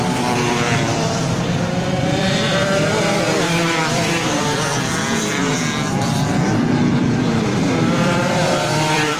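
Several 120cc two-stroke underbone race motorcycles running at racing speed past the start/finish line, their high-revving engines overlapping, each pitch sliding up and down as the bikes go by.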